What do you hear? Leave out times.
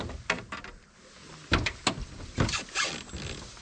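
Irregular knocks, thumps and clatter on an aluminum boat's deck as an angler moves about and handles gear down at the deck.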